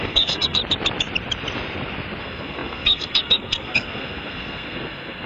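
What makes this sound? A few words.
bird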